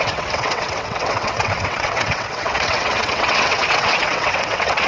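Plastic toy dump trucks loaded with stones rolling over gritty dirt: a crackling, gritty hiss that grows louder about three seconds in.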